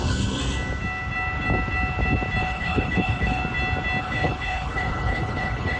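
A train horn sounding one long steady blast, starting about a second in and held for about five seconds, with a few short knocks underneath.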